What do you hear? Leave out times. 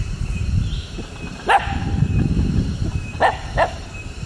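Three short, sharp barks.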